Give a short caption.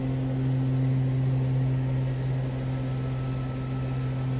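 Cessna 180J Skywagon floatplane's piston engine and propeller at takeoff power.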